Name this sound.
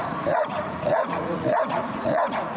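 dog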